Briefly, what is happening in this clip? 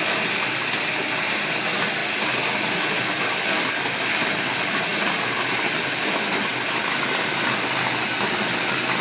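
Electric meat grinder running as chunks of beef and chicken are pushed into it, with a steady hum and scattered clicks.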